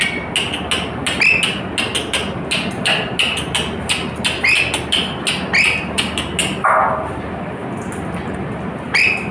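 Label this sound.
lorikeet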